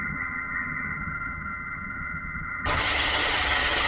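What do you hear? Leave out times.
Two small solid-fuel model rocket motors firing side by side with a steady rushing hiss of exhaust.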